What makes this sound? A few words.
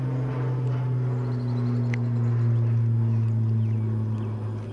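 engine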